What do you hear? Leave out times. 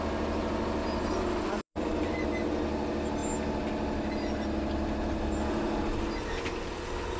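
MSRTC bus engine running steadily with road noise while under way.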